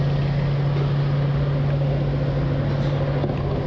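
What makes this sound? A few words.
machine hum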